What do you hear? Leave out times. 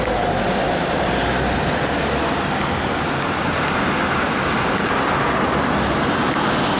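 Steady road-vehicle noise with a low rumble running throughout, with faint voices in the background.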